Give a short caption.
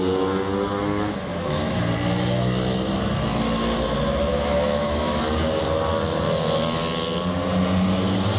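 Several motor scooter engines pulling away one after another, each rising in pitch as it accelerates past, with more than one running at once.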